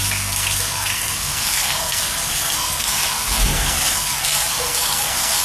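Steady hiss of spraying or splashing water, with one dull thump about three and a half seconds in.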